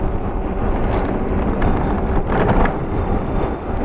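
Wind buffeting the microphone and tyre rumble from a Daymak e-bike riding on pavement, a steady loud rumble with a faint constant hum underneath.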